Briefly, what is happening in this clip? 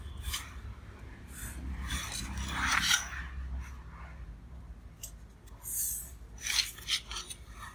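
A pen scratching short ruled lines on paper, with the steel square and steel ruler scraping and clinking as they are slid and set down between strokes. A steady low rumble runs underneath.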